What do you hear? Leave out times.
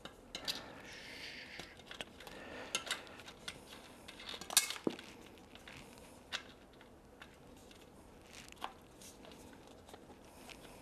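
Hands forcing a tight road-bike tire bead onto a carbon rim: scattered clicks, scrapes and rubbing of rubber against the rim.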